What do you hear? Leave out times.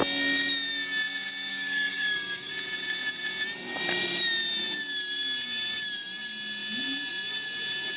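Dremel rotary tool with a carbide bit running at high speed, a high-pitched whine with a grinding rasp as the cutter works the metal rim of an anvil's hardy hole.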